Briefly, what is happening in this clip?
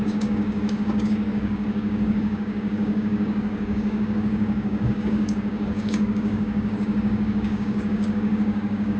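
A steady low hum runs throughout, with a few faint light ticks and rustles of small paper pieces being handled and pressed onto a card.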